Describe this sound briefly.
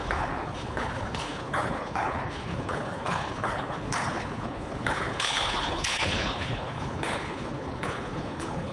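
Table tennis rally.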